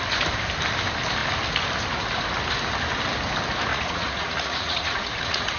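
Steady hurricane rain falling outside a storm-damaged house, an even hiss with a few scattered drop ticks.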